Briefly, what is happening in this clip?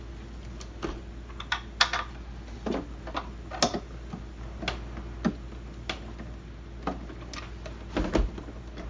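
Irregular clicks and taps of hard plastic as the tight-fitting canopy of a Pro Boat Valvryn RC boat is worked and pressed onto its hull.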